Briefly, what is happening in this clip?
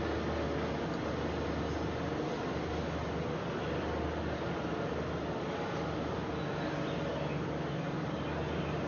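Diesel shunting locomotive running with a steady low engine drone as it hauls a steam locomotive and tender slowly through a rail yard.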